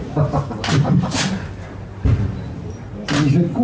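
A still camera's shutter clicking a few times, with low murmured voices around it.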